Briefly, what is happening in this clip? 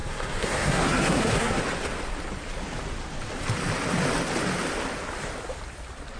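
Ocean surf.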